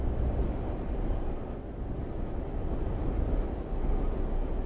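Steady low rumble of a Renault semi-truck heard from inside its cab while it drives along the road: engine and road noise.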